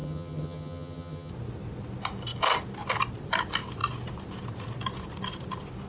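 Light clicks and knocks of a small screwdriver and hands on a keyboard's FR4 bottom plate as it is screwed into a 3D printed case. There is a short cluster of taps a little before the middle, the loudest of them a sharp knock, then a few fainter ticks, over a low steady hum.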